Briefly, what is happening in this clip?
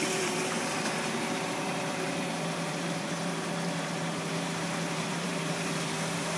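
Water pouring in a steady sheet off the lip of a tipped fish-lift hopper into the trough below, over the steady hum of the lift's machinery.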